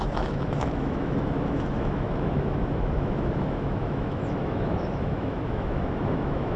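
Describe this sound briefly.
Steady rushing roar of the Fissure 8 lava eruption, much like surf, mixed with wind on the microphone.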